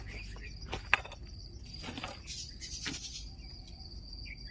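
Crickets trilling steadily in one high, unbroken tone, with a few brief rustles and a sharp tap about a second in.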